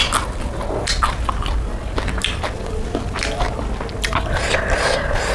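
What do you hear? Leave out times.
Close-up chewing of a crunchy raw shredded-cabbage salad (singju), with many short crunches and clicks throughout.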